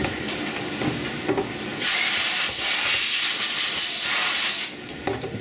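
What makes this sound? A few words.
coolant spray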